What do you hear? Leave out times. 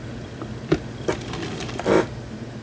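A few light clicks and taps from a paintbrush and painting board being handled on a tabletop.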